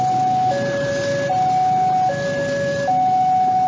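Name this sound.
level crossing signal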